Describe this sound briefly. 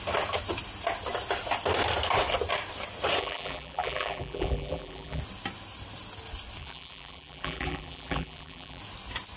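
Eggplant-and-egg omelette frying in oil in a pan, a steady sizzle.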